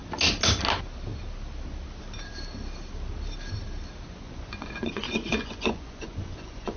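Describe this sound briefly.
Scattered metallic clicks, clinks and knocks of metal parts being handled and fitted onto a Vespa engine's rear hub and brake drum.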